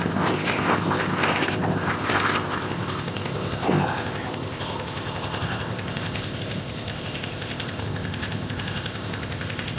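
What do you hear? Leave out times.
Two-wheel hand tractor's single-cylinder diesel engine running steadily.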